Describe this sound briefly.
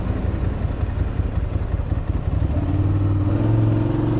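Ducati Monster 696 air-cooled L-twin motorcycle engine under wind rush that fades as the bike slows.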